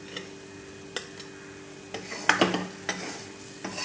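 Steel spatula scraping and tapping against an iron kadai as jackfruit pieces are stirred, a few scattered strokes with the loudest about two and a half seconds in, over a faint steady frying sizzle.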